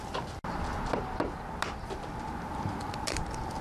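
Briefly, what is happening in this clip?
Scattered light clicks and taps of a metal utensil and a small cast-iron skillet on a wooden tabletop while pancake batter is poured and smoothed in a paper liner.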